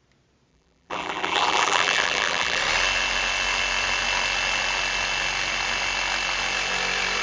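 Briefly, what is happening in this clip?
DeWalt DCS382 cordless reciprocating saw with an 18 TPI metal blade cutting through a steel bolt flush with a wooden board.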